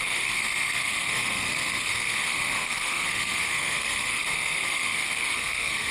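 Breaking whitewater of the Bono tidal bore, heard from right beside the foaming face: a steady rushing hiss with no let-up.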